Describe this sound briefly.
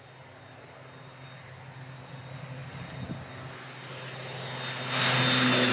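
Air Tractor turboprop crop-dusting plane making a low pass.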